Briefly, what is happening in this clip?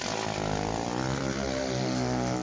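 An engine running steadily at idle.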